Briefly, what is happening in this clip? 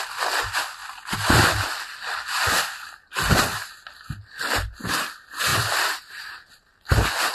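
Boots shuffling and kicking through dry fallen leaves, crunching and rustling in repeated bursts as leaves are swept off a concrete slab, with dull footfalls between.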